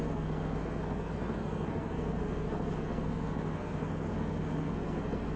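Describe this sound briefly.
A ship's engine running steadily, a constant low drone with a steady hum and no change in speed.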